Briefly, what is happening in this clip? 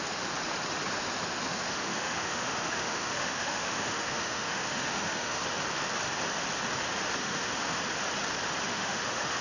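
Steady rush of a rocky river and its cascades.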